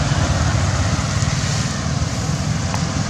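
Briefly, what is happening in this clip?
Road traffic with a low engine hum.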